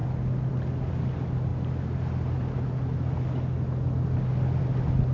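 A motor running steadily with a low, even hum, growing slightly louder near the end, over a light wash of wind noise.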